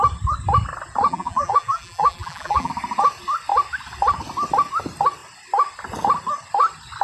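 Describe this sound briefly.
White-breasted waterhen calls.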